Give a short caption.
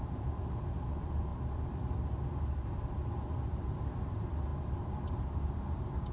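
Steady road and engine noise inside a Ford Explorer's cabin at highway speed, a low rumble.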